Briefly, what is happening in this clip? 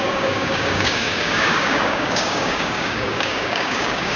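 Ice hockey game in play in a rink.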